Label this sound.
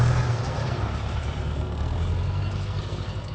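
tractor engine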